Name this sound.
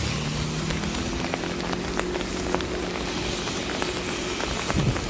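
rain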